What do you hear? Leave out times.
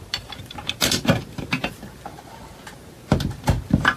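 Milwaukee Fuel cordless drill driving screws through a steel shelf bracket into drywall anchors.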